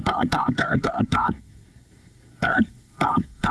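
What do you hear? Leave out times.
Phone keypad touch tones (DTMF) as a number is dialed.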